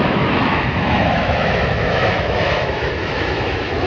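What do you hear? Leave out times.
Blue Angels F/A-18 jets flying past in formation.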